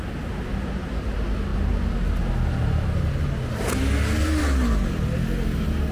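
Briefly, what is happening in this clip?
A motor vehicle passing close by, played backwards.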